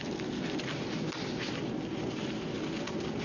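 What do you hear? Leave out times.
Metal press snaps on a stroller seat pad clicking shut one at a time.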